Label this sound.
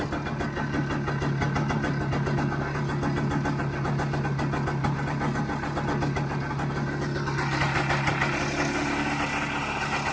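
snowmobile engine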